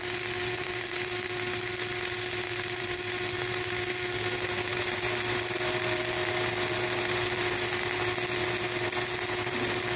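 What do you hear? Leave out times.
Flux-cored arc welding: the welding gun's arc crackling and sizzling steadily as it lays a fillet weld on a pipe joint, with a steady hum underneath.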